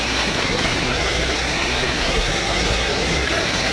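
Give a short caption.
Shallow river flowing over rocks and stones: a steady rush of running water.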